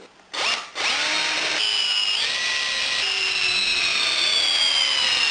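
Cordless drill-driver with a thin wood bit pre-drilling green hazel wood. The motor whine spins up about a second in, runs for nearly five seconds with its pitch shifting as trigger and load change, then cuts off.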